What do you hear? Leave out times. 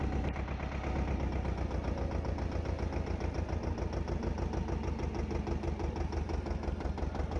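Pasquali compact tractor's engine running loudly with a steady, rapid pulse.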